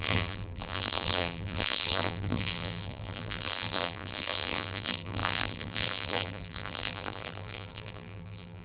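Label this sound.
slime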